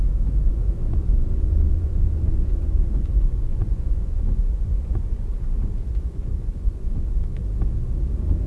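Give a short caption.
Steady low rumble of a car driving on a wet road, heard from inside the cabin.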